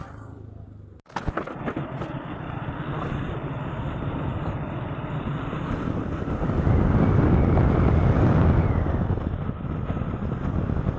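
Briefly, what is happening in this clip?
Steady road and wind noise from a moving vehicle.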